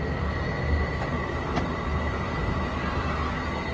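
Belt-driven wood lathe running steadily as it spins a wooden hotpot, a low motor hum with a thin steady whine above it.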